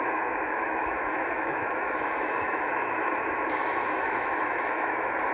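Superstar 2000 CB radio's speaker hissing with steady, muffled receiver static over a faint low hum: the open channel between transmissions while working long-distance skip.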